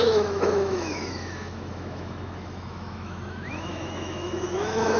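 Traxxas XRT RC monster truck's 1100kv brushless motor and drivetrain whining under hard acceleration, its pitch rising and falling as it wheelies away. The whine fades as the truck runs off, then grows louder again with a climbing pitch near the end.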